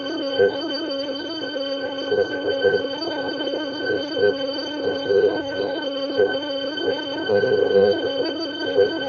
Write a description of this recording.
lo-fi sound of a tiny emergency speaker in the elevator. the buzz is not audible for a regular occupant of the elevator. one has to be curious and put their ear close to the speaker in order to listen to the sound and find out about its properties.